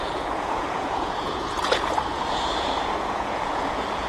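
River water flowing, a steady rush of noise, with one short sharp sound about two seconds in.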